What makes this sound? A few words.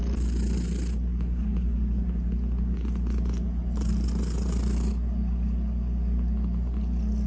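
cat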